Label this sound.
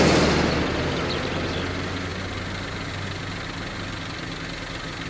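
vehicle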